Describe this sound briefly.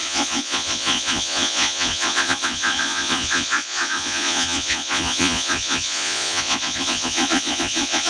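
Cordless angle grinder fitted with an Arbortech TurboPlane carving disc, planing the rough face of a log.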